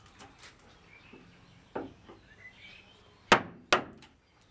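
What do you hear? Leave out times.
Hammer striking a wooden-handled wood chisel, chopping a recess into the edge of a wooden door frame. Sharp knocks come at an uneven pace, often in twos or threes.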